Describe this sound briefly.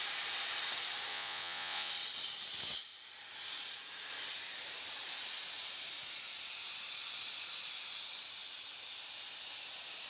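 Compressed air hissing steadily through the air line and valve of a rubber rolling press for air suspension struts.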